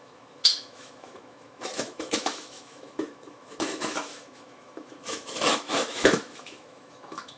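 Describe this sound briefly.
A shipping package being opened and its packing handled: scattered rustles, crinkles and knocks.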